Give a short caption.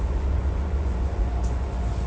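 Chicago 'L' rapid-transit train heard from inside the front of the car as it starts to move off from a station stop.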